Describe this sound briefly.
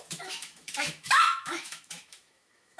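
Pomeranian barking over and over, short sharp barks, many in quick pairs.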